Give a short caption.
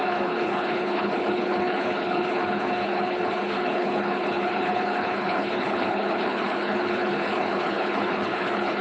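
Motorized coffee cherry pulping machine running steadily as coffee cherries are fed into its hopper and milled, a constant mechanical hum with a few steady pitched tones.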